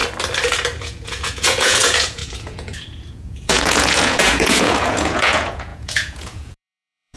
Sound effects > Objects / House appliances
ice cubes on floor
A handful of ice cubes being dropped onto a vinyl kitchen floor in various ways
floor, drop, ice, cube